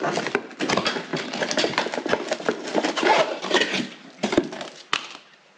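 Irregular clattering, knocking and scraping of hard parts and tools being handled, a quick run of clicks and knocks that thins out near the end.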